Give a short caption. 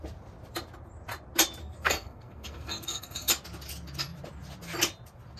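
Irregular sharp metallic clicks and clinks of a hand wrench working on a BMX bike's rear wheel and frame.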